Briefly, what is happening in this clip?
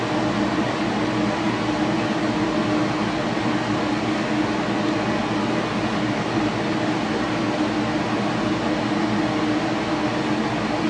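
Steady hum of the air-conditioning fan inside an enclosed Ferris wheel gondola, with an even whirring noise and a constant humming tone.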